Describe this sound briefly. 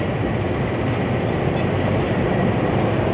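CC 206-class diesel-electric locomotive running light along the station tracks.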